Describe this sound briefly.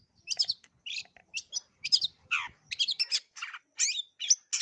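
Long-tailed shrike singing a fast, near-continuous string of chattering notes, trills and mimicked calls of other birds.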